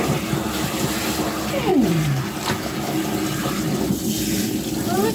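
Water spraying steadily from a hose spray nozzle onto a dog and into a grooming tub, being run through to warm it up before shampoo goes in. A short falling voice sound about two seconds in.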